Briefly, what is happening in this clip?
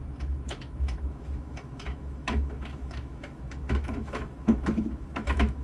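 Irregular light clicks and taps of SATA cables and plastic connectors being handled and pushed into place on an open PC test bench.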